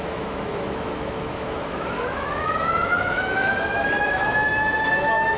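A siren winding up about one and a half seconds in: its pitch rises and then holds steady as it grows louder, over a steady background noise.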